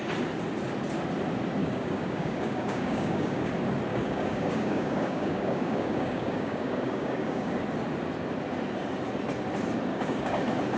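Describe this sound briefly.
Canadian Pacific grain train's covered hopper cars rolling steadily past: a loud, continuous noise of steel wheels on the rails, with clickety-clack as the wheels cross rail joints.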